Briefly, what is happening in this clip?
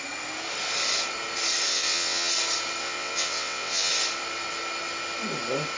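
Wood lathe running a spindle blank at about a thousand rpm while a roughing gouge cuts it round.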